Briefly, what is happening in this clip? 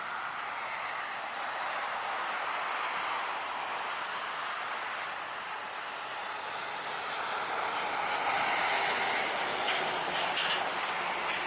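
Airbus A330-200 airliner's twin turbofan engines at takeoff thrust, the jet noise growing louder as it lifts off and climbs past.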